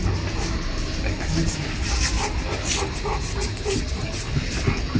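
Rottweilers moving about close by, with soft dog sounds, scuffs and scattered small clicks over a low steady rumble.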